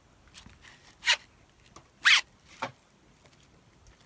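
Three quick rasping scrapes about a second apart, the middle one loudest: a tool dragged across a boat's textured fiberglass non-skid deck.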